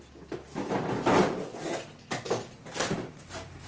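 Cardboard shipping boxes being handled: lifted, slid and set down on a stack and their flaps opened, a run of irregular scrapes, rustles and light knocks.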